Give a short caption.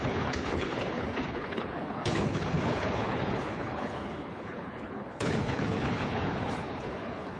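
Aerial firework shells bursting in a display: a few separate bangs.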